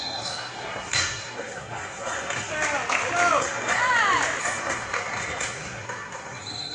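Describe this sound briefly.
Basketball bouncing on a hardwood gym floor in play, a run of short repeated thuds, with spectators' voices echoing in the large gym.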